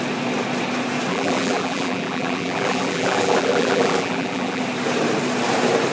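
Fire trucks' engines running steadily, a constant low hum under a noisy wash that swells slightly a couple of times.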